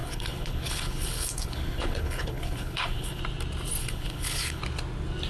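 Trading cards being handled and shuffled through by hand: scattered rustles and light clicks, the sharpest click about two and a half seconds in.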